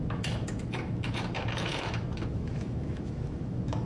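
Light clicks and taps of a small metal screw being handled and set against the sheet-metal top-panel bracket of a washer. The clicks come in a quick series over the first two and a half seconds, with a brief scrape about two seconds in and a couple of stray taps later.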